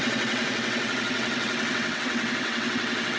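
Electric prime-mover motor turning a 3D-printed plastic magnet-and-coil generator rig at a steady speed, around 220 rpm. It makes an even mechanical hum with a constant low tone.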